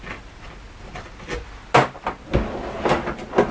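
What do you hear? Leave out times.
Socket wrench working the 10 mm oil-pan bolts on a ZF 5HP18 automatic gearbox.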